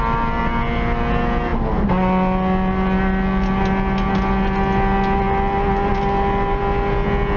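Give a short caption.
Peugeot 106 rally car's four-cylinder engine, heard from inside the cabin, pulling hard.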